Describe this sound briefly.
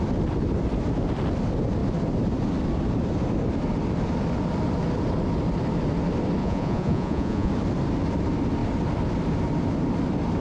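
MAN LE280B 4x4 truck driving at a steady pace: the diesel engine running under tyre and wind noise, with a faint steady whine above.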